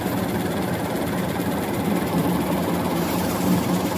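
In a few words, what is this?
cord machine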